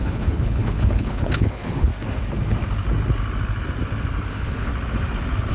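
A moving vehicle's engine and road noise heard from inside the cabin: a steady low rumble, with some wind noise over it.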